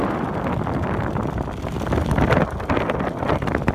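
Wind rushing over a phone's microphone during descent under a parachute canopy: a steady low rumble of airflow with irregular gusts.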